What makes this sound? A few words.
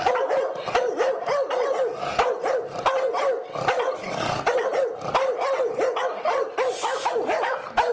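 dog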